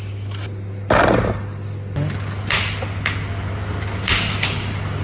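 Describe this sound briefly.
Kitchen knife slicing a peeled potato on a wooden cutting board.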